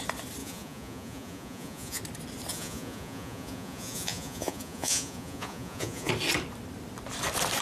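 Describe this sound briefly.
Plastic snack wrappers, Umaibo sticks and other dagashi packets, crinkling as they are handled and lifted out of a box.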